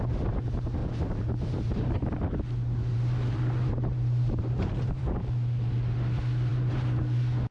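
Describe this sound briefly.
Motorboat engine running steadily at cruising speed, a constant low hum, under heavy wind buffeting on the microphone and water rushing past the hull.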